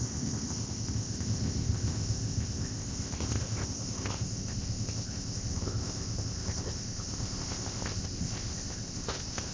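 Steady high-pitched insect chorus, with a few light taps near the end.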